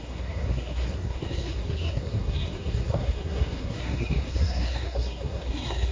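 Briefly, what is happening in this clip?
Outdoor background: a steady low rumble with short, high bird chirps scattered through it.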